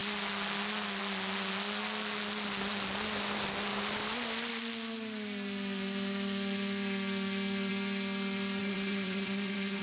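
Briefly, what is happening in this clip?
XJ470 multirotor drone's electric motors and propellers whining in flight, heard from the camera on the drone.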